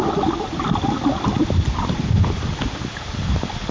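Muffled sloshing and gurgling of shallow sea water heard by a camera held underwater, with irregular low rumbles and a few soft knocks.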